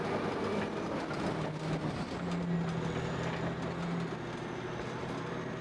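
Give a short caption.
Caterpillar D8 bulldozer's diesel engine running under load while pushing a large mass of snow with its blade.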